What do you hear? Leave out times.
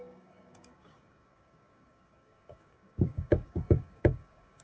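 A quick cluster of about five knocks.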